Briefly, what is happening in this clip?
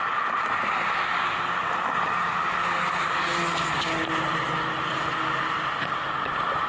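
Steady road traffic noise from cars driving past on the bridge, an even hiss of engines and tyres with no break.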